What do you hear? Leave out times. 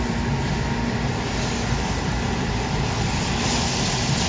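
Low, steady rumble of a car heard from inside its cabin as it moves into a car wash.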